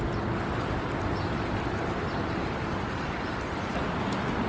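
Steady rush of lake water, with a faint low hum coming in about three and a half seconds in.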